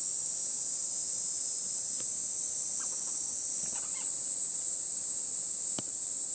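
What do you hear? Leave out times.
Steady, high-pitched chorus of insects droning without a break.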